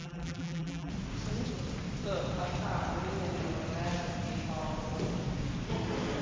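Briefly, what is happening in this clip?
Footsteps of several people walking on a tiled hallway floor over a steady low rumble.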